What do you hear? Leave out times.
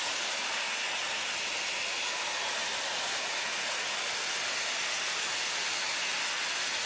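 Freight train of bogie tank wagons rolling past close by, a steady noise of wheels on rail.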